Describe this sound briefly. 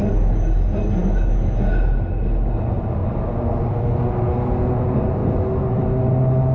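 Liverpool tram No.762, a 1930s bogie tramcar, running along the track, heard from its open driver's platform.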